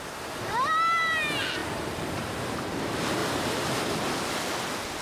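Small surf washing up the sand over bare feet, with a steady hiss of water that swells from about two and a half seconds in. About half a second in, a child gives one short high cry that rises then falls, the loudest sound.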